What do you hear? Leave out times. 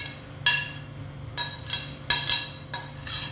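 A metal spoon clinks again and again against a plate as chopped vegetables are scraped off it, about fifteen uneven, ringing taps. A steady low hum runs underneath.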